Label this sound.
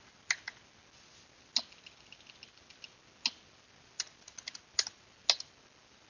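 computer keyboard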